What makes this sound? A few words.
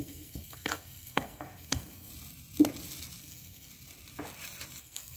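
griddle sizzle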